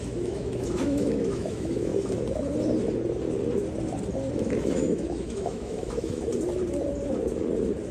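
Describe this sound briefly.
Pouter pigeons of the Buchón laudino sevillano type cooing continuously, several coos overlapping one another.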